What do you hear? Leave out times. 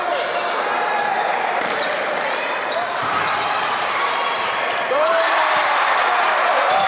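Live basketball game sound from the court: the ball bouncing and players' shoes squeaking in short chirps on the hardwood, with voices carrying through the arena.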